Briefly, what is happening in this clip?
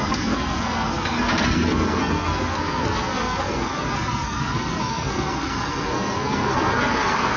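Steady rushing road noise from riding a bicycle along a city road, with motor traffic passing.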